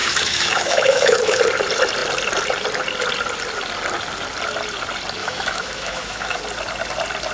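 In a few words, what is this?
pouring water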